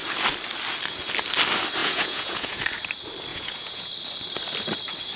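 Night insects chirring in one steady, high, continuous note. Scattered brief rustles and crackles of dry leaf litter sound over it.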